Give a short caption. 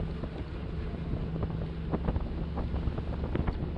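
Wind buffeting the microphone of a road vehicle driving along a highway, over a steady low engine hum and road noise.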